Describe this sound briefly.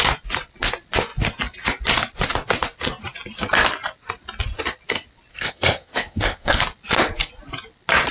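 Deck of tarot cards being shuffled by hand.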